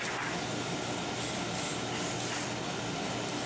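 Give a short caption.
Steady hum and rush of a room air conditioner.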